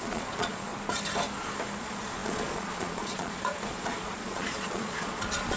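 Metal spatula stirring and scraping a yogurt-and-spice masala frying in oil in a large metal pot, over a steady sizzle. Scattered clicks as the spatula knocks the pot, a cluster about a second in and another near the end.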